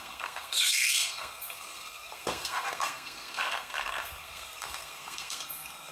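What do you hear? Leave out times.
Plastic scoring tool scraping and tapping along thick glossy photo paper on a hard board, pressing grooves into the edge of a paper chip bag.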